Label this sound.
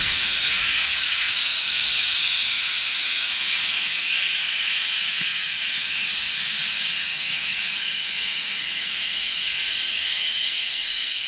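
compressor drain valve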